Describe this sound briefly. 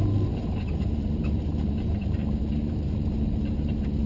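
Porsche 928's V8 engine running hard at racing speed, heard from inside the cabin. Its note changes abruptly a few times.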